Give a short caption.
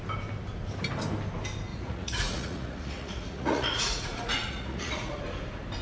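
Restaurant dining-room ambience: a steady low hum with scattered clinks of dishes and cutlery.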